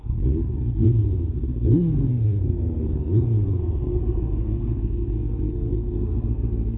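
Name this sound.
motorcycle engine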